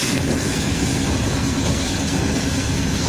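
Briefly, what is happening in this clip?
Freight train wagons rolling past at close range, their wheels clattering over the rail joints.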